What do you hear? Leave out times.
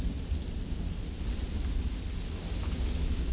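Thunderstorm: steady rain falling, with a continuous low rumble of thunder underneath.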